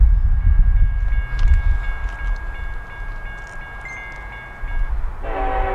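Grade-crossing warning bell ringing over the low rumble of an approaching Norfolk Southern freight train. About five seconds in, the lead locomotive's air horn starts blowing loudly.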